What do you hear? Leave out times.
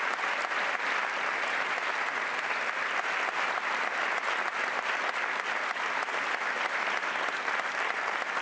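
Audience applauding steadily, a dense even clapping that neither builds nor fades.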